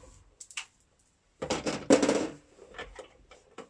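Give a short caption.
Hand tools and electrical wire being handled while a wire connection is redone.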